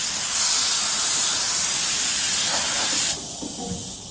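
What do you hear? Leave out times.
Compressed-air spray gun spraying onto a steel trailer frame. The hiss starts and stops in a dozen or so short trigger bursts.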